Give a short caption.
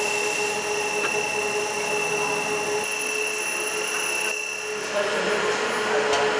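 KARL MAYER Nov-O-Matic automatic sectional warper running, its warping drum turning and winding yarn: a steady machine hum with a thin high whine.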